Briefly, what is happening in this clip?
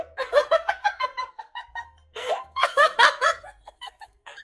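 A woman laughing hard in several fits of giggles, with short pauses for breath between them.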